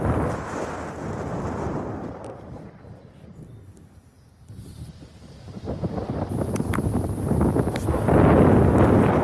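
Wind buffeting the microphone of a phone filming from a moving car, a dense rushing noise. It dies down to a low hush about three and a half seconds in, then builds again and is loudest near the end.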